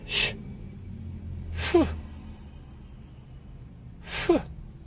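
Three short breathy sighs from a man about a second and a half apart, the second and third falling sharply in pitch, over a low steady hum; a brief high beep just before the end.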